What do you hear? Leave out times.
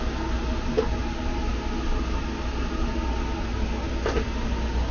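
Steady low rumble of the Sunrise Seto sleeper train, a 285 series electric multiple unit, running on the line, heard from inside its toilet compartment.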